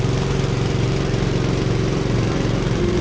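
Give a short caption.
Honda GX small four-stroke petrol engine running steadily at a constant speed.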